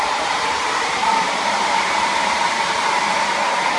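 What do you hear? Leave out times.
Steady whirring hiss of a fan-type appliance running, with a faint steady whine.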